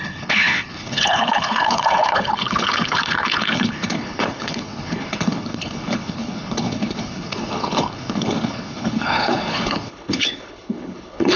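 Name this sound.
kettle pouring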